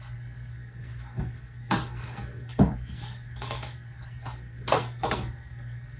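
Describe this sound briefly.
Clear high-heeled posing shoes tapping and knocking on a hardwood floor as she steps and pivots, in irregular clicks, a few sharper than the rest. A steady low hum sits underneath.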